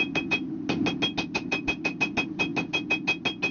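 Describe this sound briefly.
A hand hammer forging a red-hot ball-bearing damascus katana blade on an anvil: fast, even runs of hammer blows with the anvil ringing high between them, broken by short pauses. A steady low roar runs underneath.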